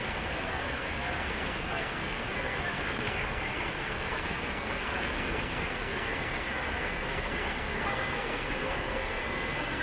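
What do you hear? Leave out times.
Busy outdoor city ambience.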